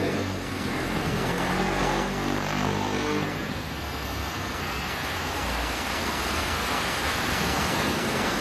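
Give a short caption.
Rushing floodwater: a swollen stream running fast with a loud, steady rushing noise.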